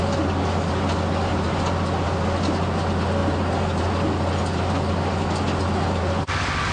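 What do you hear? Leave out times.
Allis-Chalmers 200 tractor engine running steadily while it powers a New Idea square baler picking up and baling a windrow of hay.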